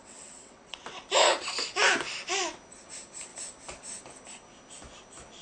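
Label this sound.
baby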